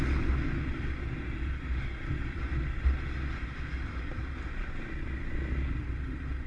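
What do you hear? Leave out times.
KTM trail bike engine running as the bike rides along a green lane.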